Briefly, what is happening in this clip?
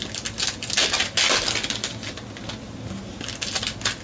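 Basketball trading cards and their foil pack wrapper being handled by hand.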